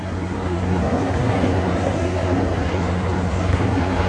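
A steady low engine drone under an even hiss, fading in over the first second.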